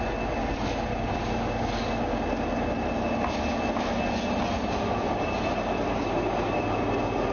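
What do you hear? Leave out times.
An Iarnród Éireann 201 class diesel-electric locomotive runs slowly along the platform road and passes close by, its engine running steadily and getting gradually louder as it draws near.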